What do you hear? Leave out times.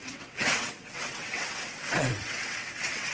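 Clear plastic sheet crinkling and rustling as it is handled over a woven bamboo tray.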